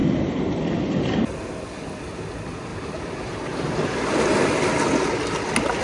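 Sea water washing and lapping among shoreline rocks, a steady rushing noise that swells a little from about four seconds in, with some wind on the microphone.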